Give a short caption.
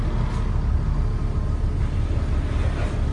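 Diesel engine of an ADL Enviro 400 double-decker bus heard from inside the bus.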